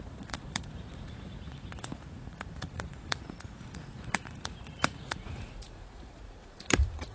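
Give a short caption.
Campfire crackling.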